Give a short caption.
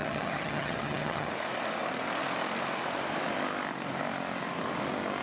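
A pack of quarter midget race cars with single-cylinder Briggs & Stratton Animal engines buzzing at full throttle as they lap, the pitch wavering up and down as cars come and go.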